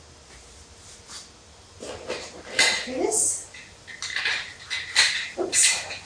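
Light clinks and rustles of objects being handled in a cardboard box, starting about two seconds in, with a short rising voice-like sound about three seconds in.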